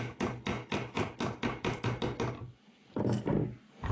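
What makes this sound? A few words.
hammer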